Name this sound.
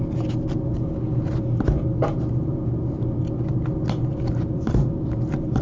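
trading cards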